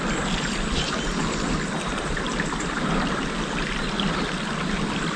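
Small creek trickling faintly and steadily.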